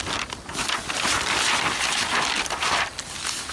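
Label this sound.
paper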